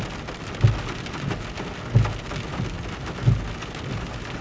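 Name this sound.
rain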